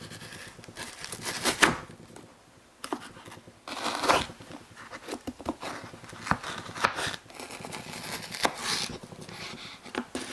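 Serrated knife sawing through a slab of frozen yogurt bark topped with kiwi, banana and almonds, on a wooden cutting board. Scraping crunches are broken by five sharp cracks as pieces snap off, the loudest in the first half.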